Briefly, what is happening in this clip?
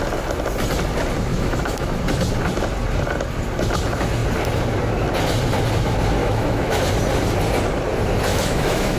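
JR 415 series electric train running, heard from inside the car: a steady rumble of wheels on track, with scattered rail-joint clicks.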